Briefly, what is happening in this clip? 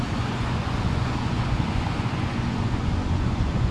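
Steady outdoor background noise: a continuous low rumble with hiss and no distinct events, of the traffic-like kind.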